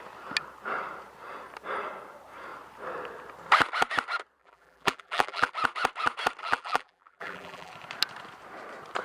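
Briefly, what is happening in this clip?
Running footsteps crunching through dry fallen leaves.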